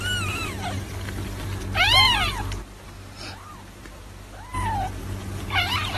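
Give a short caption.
Newborn kittens mewing.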